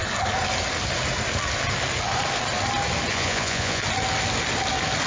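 A loud fountain splashing: jets of water falling into its basin in a steady rush.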